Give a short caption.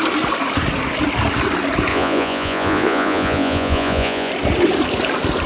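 Shallow mountain stream running and trickling over stones, a steady babbling of water heard from right beside it.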